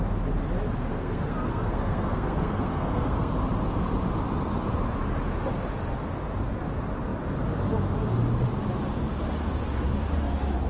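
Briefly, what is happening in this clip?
Town-centre street ambience: a steady wash of road traffic.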